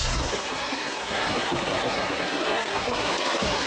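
Fast creek water rushing and gurgling through a riffle around a drifting kayak. A brief low rumble comes right at the start.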